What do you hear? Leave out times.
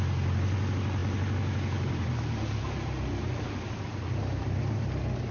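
A vehicle engine running steadily: a low, even drone with a rushing noise over it.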